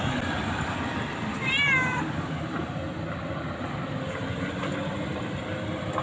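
A tabby cat meows once, a short call about two seconds in that rises and then falls in pitch, over steady outdoor background noise. A single sharp click comes about six seconds in.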